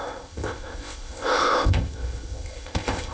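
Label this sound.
breathing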